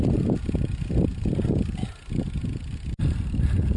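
Wind buffeting a helmet-mounted action camera's microphone, an uneven low rumble that swells and fades, with a momentary dropout about three seconds in.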